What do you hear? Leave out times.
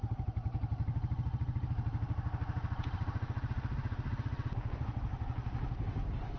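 Royal Enfield Meteor 350's single-cylinder engine running as the motorcycle is ridden, a steady, evenly pulsing exhaust thump.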